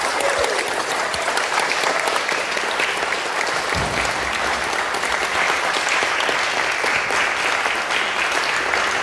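Audience applauding steadily, a dense even clapping throughout.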